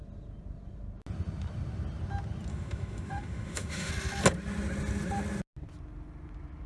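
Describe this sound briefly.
Car cabin sound: a steady low engine and road rumble.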